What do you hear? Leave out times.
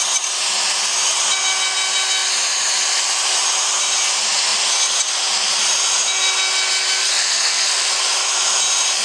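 CNC router spindle running steadily while a 1/2-inch straight-fluted plunge bit cuts plywood on a radial finishing pass: a constant whine under a dense cutting noise.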